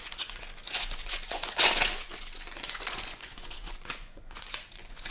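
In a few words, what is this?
card pack wrapper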